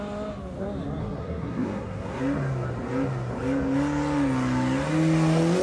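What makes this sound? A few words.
car engine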